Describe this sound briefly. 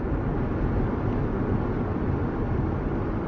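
Steady rumble of a car in motion heard from inside the cabin, engine and road noise together.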